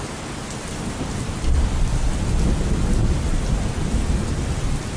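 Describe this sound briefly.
Steady rain, with low thunder rumbling up and fading away several times.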